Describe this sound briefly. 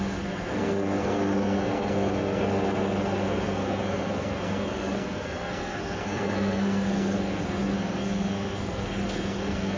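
Toshiba BP-150 R22 CNC horizontal boring mill running under power, with a steady mechanical hum as its table and spindle head move.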